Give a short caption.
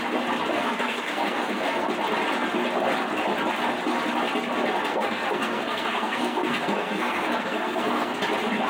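Water running steadily from a bathroom tap into a sink as it fills, a continuous even rush.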